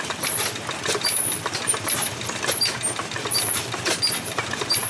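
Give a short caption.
Vintage stationary engine running with a steady, even beat of firing strokes, each stroke carrying a sharp high tick.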